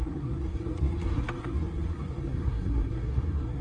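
Steady low rumble of a Boeing 787-8 airliner cabin with a faint constant hum over it. A few light plastic clicks about one and a half seconds in as the seatback tray table is folded up.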